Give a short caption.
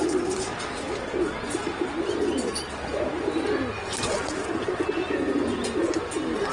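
Domestic pigeons cooing over and over in low, wavering calls.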